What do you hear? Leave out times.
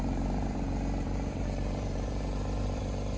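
Porsche 992 GT3's 4.0-litre flat-six idling steadily as the car creeps backwards down trailer loading ramps.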